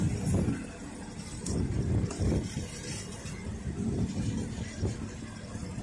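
A train's engine running, a steady low hum with uneven rumbling over it.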